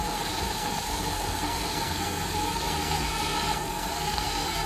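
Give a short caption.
Small benchtop lathe running with a steady whine as it spins a pool cue shaft, while 120-grit sandpaper held against the spinning jump tip gives a hissing sanding noise that cuts in and out several times.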